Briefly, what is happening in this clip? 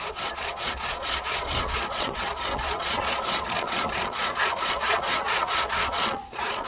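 Hand saw cutting bamboo in quick, even strokes, with short breaks.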